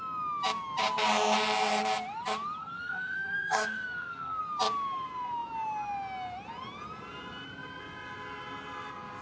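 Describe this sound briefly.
Fire engine sirens and air horns.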